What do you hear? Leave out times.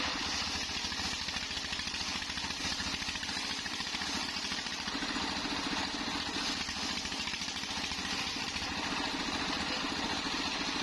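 Stationary diesel engine running steadily under load, belt-driving a homemade circular saw bench that rips a waru (sea hibiscus) log into battens.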